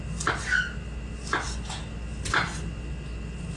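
Kitchen knife slicing through mushrooms and striking a wooden cutting board: four sharp knocks about a second apart.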